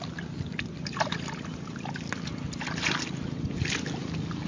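Hands groping and splashing in shallow muddy water: irregular small splashes and sloshes, the sharpest about a second in and around three to four seconds in.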